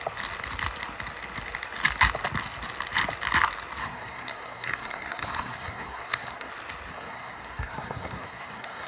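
Foil trading-card pack wrappers crinkling and tearing as they are opened by hand, with irregular crackles and a few louder rustles about two and three and a half seconds in.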